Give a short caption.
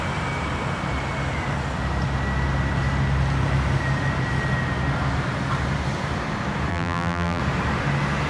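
Steady low outdoor rumble like distant road traffic, with a faint high whine held through much of it.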